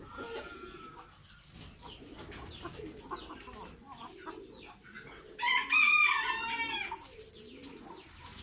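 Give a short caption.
Long-tailed parrot-beak gamefowl roosters clucking on and off.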